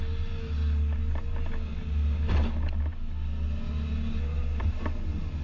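Excavator's diesel engine running hard with a steady whine over the low drone as the bucket dumps a load of topsoil and swings back. A few sharp knocks come through, the loudest about two and a half seconds in.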